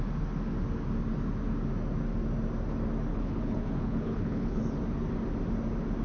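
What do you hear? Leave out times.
Inside a New York City subway car: the train's steady rumble and hum.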